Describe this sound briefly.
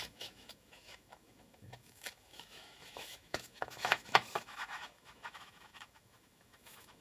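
Small scissors snipping through washi tape and cardstock, with the paper rustling as it is turned between cuts.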